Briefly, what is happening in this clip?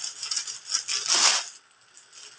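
Plastic courier pouch crinkling and rustling as it is handled and cut open with scissors: a dense run of crackles and small snips.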